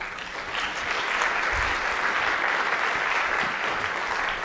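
Audience applauding at the end of a talk, starting at once and fading slowly near the end.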